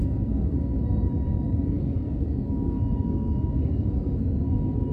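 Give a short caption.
Airbus A320neo with CFM LEAP-1A engines at climb power, heard from inside the passenger cabin: a steady, heavy rumble of engine and airflow noise with a constant whine over it.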